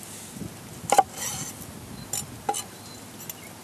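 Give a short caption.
Cutlery and dishes clinking, scraping and knocking at irregular intervals, with a few sharper clinks that ring briefly.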